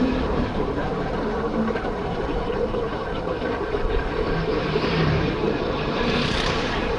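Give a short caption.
Road traffic noise: a steady engine hum with low rumble, and several vehicles swelling past.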